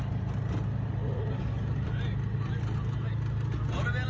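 Engine and road noise of a small three-wheeled auto-rickshaw heard from inside its cab while it drives along, a loud, steady low hum.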